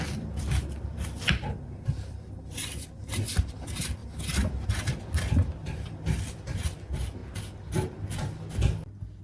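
Metal spoon scraping the pith and seeds out of a halved bitter melon (goya), in short strokes about three a second. The strokes stop well before the end, and a single knife cut taps the wooden cutting board near the end.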